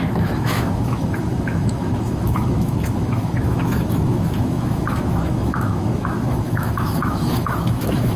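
Two miniature schnauzers play-wrestling, mouthing and nipping at each other: soft quick clicks and snaps of their jaws, coming in a run in the second half, over a low steady hum.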